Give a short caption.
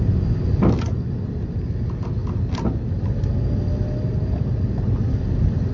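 Steady low rumble with a few short plastic clicks and ticks as a zip tie is handled and threaded around a condenser fan motor's wire plug and bracket.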